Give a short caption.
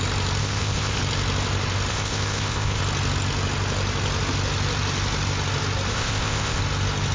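Ferguson TE20 tractor's four-cylinder engine running steadily under load as it pulls a mounted plough.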